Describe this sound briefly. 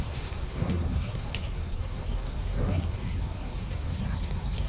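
Leaves rustling and scattered small snaps and clicks as green chillies are picked by hand from a potted chilli plant.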